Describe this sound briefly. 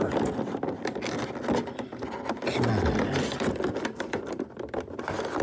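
Clear plastic blister packaging crinkling and rustling, with scattered clicks and scraping as a pointed tool works at a plastic foot strap holding a toy figure.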